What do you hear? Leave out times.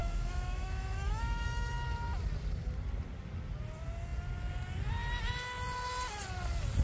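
Electric motor and propeller of a lipo-powered RC mono hull speedboat at full run.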